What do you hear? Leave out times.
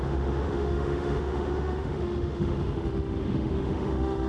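Motorcycle engine and exhaust droning steadily while riding at an even speed.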